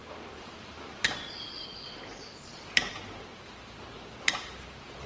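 Three sharp clicks about a second and a half apart, from a screwdriver working a plastic wiring-harness connector, with birds chirping faintly in the background.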